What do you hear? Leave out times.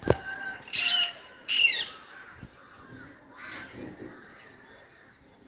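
Parrot giving short, shrill screeching calls in pairs.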